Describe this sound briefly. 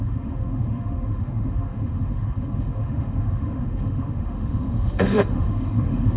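Steady low rumble of a car heard from inside its cabin, the engine running.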